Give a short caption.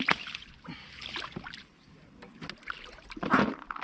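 Water splashing as a carp is released back into the lake by hand.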